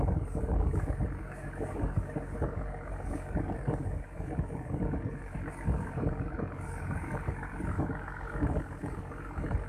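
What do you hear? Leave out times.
A fishing boat's engine running under way, with rough, gusting noise of wind buffeting the microphone and water rushing past the hull.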